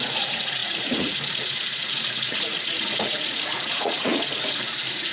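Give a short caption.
Water running steadily from a kitchen faucet into a sink clogged with grease, with a few faint knocks.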